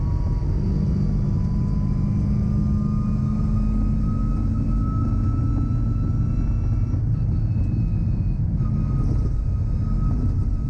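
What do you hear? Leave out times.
Mazda MX-5's swapped-in GM LS V8 engine heard from the onboard camera at racing speed.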